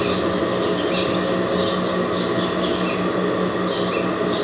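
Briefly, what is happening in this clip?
Steady hum of an industrial sewing machine's motor running while the machine is not stitching.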